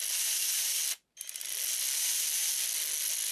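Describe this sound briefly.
An 18 V cordless 3/8-inch right-angle electric ratchet wrench running, its motor and gearing whirring steadily.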